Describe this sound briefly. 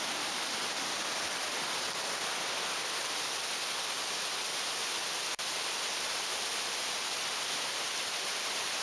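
Mountain river rushing through whitewater rapids: a steady, unbroken rush of water.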